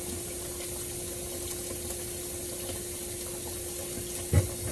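Water running steadily into a kitchen sink, over a constant low appliance hum. A short knock sounds about four and a half seconds in.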